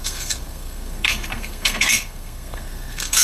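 Light metallic clinks, about half a dozen spread unevenly, as metal bus bars and terminal hardware are handled and set onto the battery cell terminals.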